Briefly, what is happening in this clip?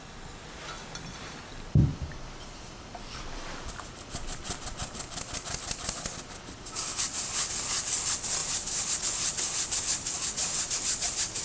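A fine-mesh metal sieve tapped and shaken to sift powdered sugar into a glass bowl.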